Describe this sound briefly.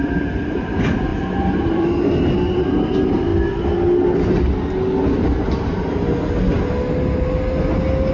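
Keikyu 1000 series electric train accelerating: the whine of its traction motors and inverter climbs steadily in pitch, over the rumble of the running gear and a few sharp rail-joint clicks.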